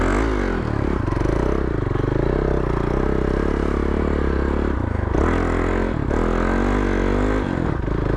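Motorcycle engine being ridden, its pitch rising and falling repeatedly as the throttle is opened and closed.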